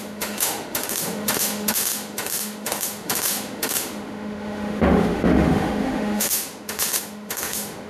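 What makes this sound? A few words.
MIG welder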